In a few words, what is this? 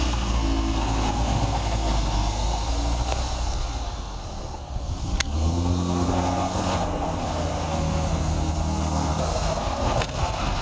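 car engine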